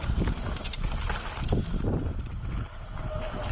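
Pivot Phoenix carbon downhill mountain bike riding fast over wooden planks and loose rock, with tyres crunching and the bike rattling over rapid knocks. Wind buffets the action camera's microphone throughout.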